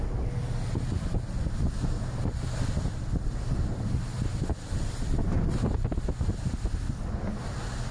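Strong wind buffeting the microphone over the rush of waves and spray breaking against a motor boat's hull as it drives through storm chop, with the boat's engine running underneath.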